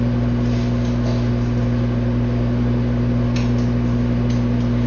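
Microwave oven running while heating food: a steady electrical hum. A few faint light taps come about three and a half to four and a half seconds in.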